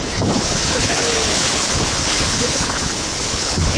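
Ocean surf washing up the beach, a steady rushing wash, with wind buffeting the microphone in low rumbles.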